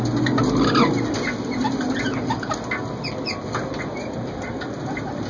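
Caged birds chirping and calling: many short, quick chirps, several sliding in pitch, over a steady low hum. The calls are loudest about half a second in.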